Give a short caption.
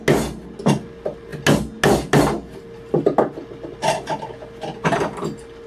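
Hammer striking a mortise chisel, chopping a mortise into wood.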